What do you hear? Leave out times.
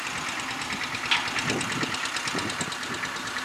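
Diema DL 8 narrow-gauge diesel locomotive running with a train of tipper wagons.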